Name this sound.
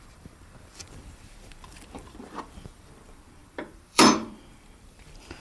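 hammer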